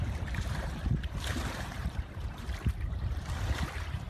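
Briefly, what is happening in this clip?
Wind buffeting the microphone in irregular gusts, over the wash of small wind-driven waves on a lake.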